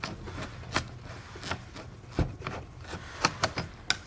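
Small metal clicks and scrapes from the front receiver cap of a Beretta PM-12S submachine gun, worked loose by hand while its spring-loaded keeper is held down. The clicks are irregular: a sharper one about a second in, another past halfway, and a quick run of them near the end.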